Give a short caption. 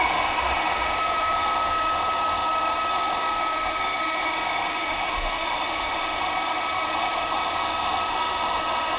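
Handheld electric heat gun running steadily, its fan motor giving a constant whine over the rush of hot air as it fuses fresh inkjet ink on transfer paper.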